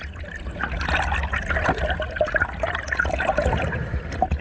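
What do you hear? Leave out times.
Stream water rushing, heard from under the surface.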